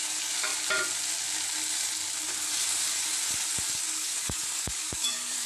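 Onions and freshly added ginger-garlic paste sizzling in hot oil in a kadai while being stirred with a spatula, which knocks against the pan several times in the second half.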